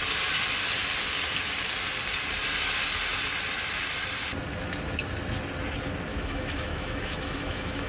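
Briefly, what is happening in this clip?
Chicken and frozen vegetables sizzling in a frying pan.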